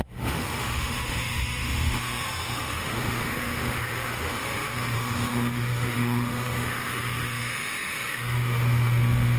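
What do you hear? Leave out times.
Small jump plane's engine and propeller droning steadily under a rush of wind at the open door.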